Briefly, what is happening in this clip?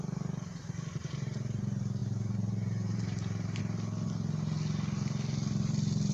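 A motor vehicle engine running steadily with a low hum that slowly grows louder.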